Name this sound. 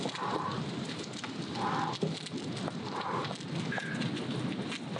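rain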